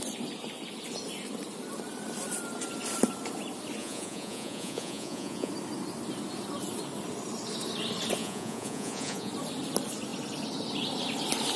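Rustling and scraping of an inflatable kayak being dragged over dry grass and brush, with footsteps, small clicks and a few scattered bird chirps.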